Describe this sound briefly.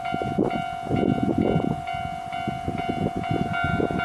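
Japanese level-crossing warning bell ringing steadily.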